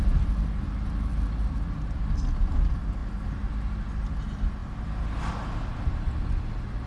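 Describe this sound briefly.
Engine of a slowly driving vehicle running steadily.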